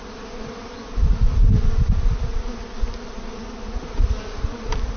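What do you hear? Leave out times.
Carniolan honeybees buzzing in a steady hum around an opened hive.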